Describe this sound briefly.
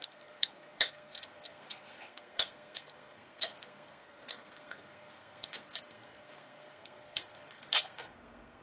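Plastic case of an Android TV box being pried apart by hand: irregular sharp clicks and snaps as the snap-fit clips give.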